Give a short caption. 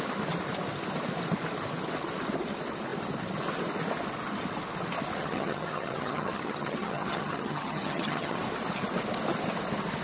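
Water rushing and splashing through a freshly opened breach in a beaver dam: a steady churning flow as the dammed water drains away.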